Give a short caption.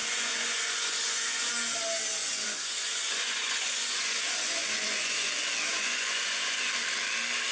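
Electric jigsaw sawing through a thick rosewood chair seat, a steady buzzing cut with the motor's whine rising and falling as the blade loads in the wood.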